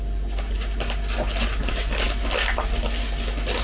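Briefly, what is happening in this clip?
Translucent plastic candy wrapper being pulled open and crumpled by hand.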